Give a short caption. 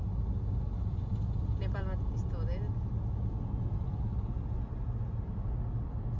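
Steady low rumble of road and engine noise inside a moving car's cabin, with a few short stretches of talk.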